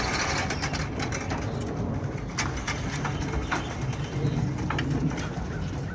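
Young racing pigeons cooing in the loft, a steady low burble, with a few sharp clicks about two and a half, three and a half and four and a half seconds in.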